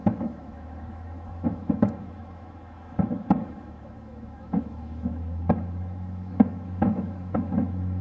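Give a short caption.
Distant fireworks shells bursting over the harbour: over a dozen dull booms at irregular intervals, some in quick pairs.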